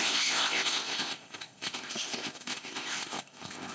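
Styrofoam packing blocks rubbing and scraping against the cardboard of a shipping box as a heavy boxed sewing machine is pulled out. There is a dense rush of rubbing for the first second or so, then irregular scrapes and crackles.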